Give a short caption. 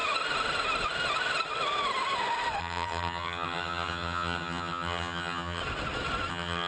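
Traxxas Summit RC truck's electric motor and drivetrain whining, the pitch rising and falling with the throttle, over a steady rush of tyres on sand and wind.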